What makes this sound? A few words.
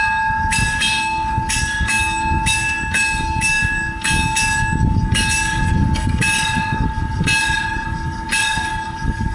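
level-crossing bell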